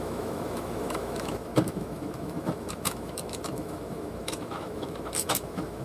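Scattered small clicks and taps from handling the plastic frame and gears of a partly dismantled CD-ROM drive.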